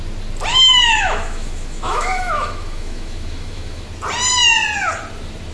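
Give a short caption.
Young kitten meowing repeatedly.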